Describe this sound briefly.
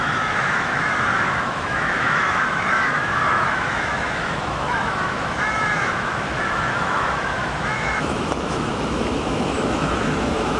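Several crows cawing over and over.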